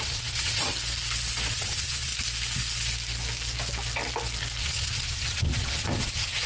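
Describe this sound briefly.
Flour-coated hairtail pieces sizzling steadily in oil in a nonstick frying pan over the lowest heat.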